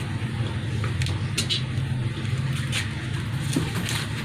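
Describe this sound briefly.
Scattered light knocks and scrapes of a motorcycle tire being worked onto a spoked steel rim by hand and with tire levers, over a steady low hum.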